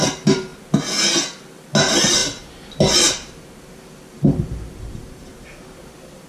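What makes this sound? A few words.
spoon and bowl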